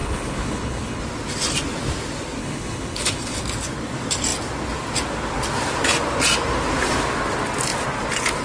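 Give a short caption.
A small steel trowel scraping and pressing sticky lime mortar into the joints between cobbles. It gives faint, occasional short scrapes.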